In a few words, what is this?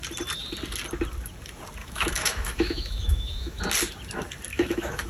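bear climbing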